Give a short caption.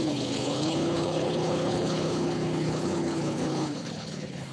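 Motorboat engine running out on the water, its pitch shifting with the throttle.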